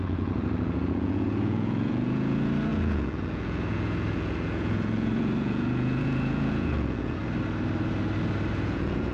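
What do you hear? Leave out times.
Triumph Scrambler 1200 XC's 1200 cc parallel-twin engine riding through town, its revs repeatedly climbing and dropping back with steadier stretches between.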